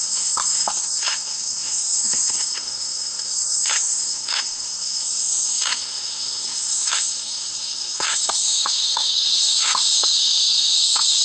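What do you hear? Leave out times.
Rainforest insect chorus.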